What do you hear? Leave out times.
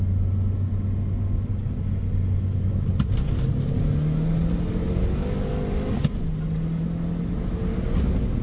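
Turbocharged Toyota Yaris 1.5 VVT-i four-cylinder engine heard from inside the cabin.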